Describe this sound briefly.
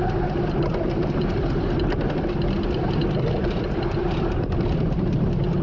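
15-inch gauge steam locomotive River Irt hauling its train, heard from the footplate: a steady running noise of the engine and wheels on the rails.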